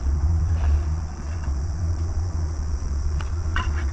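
Insects trilling steadily in a high, even band over a low rumble, with a few light clicks about three and a half seconds in.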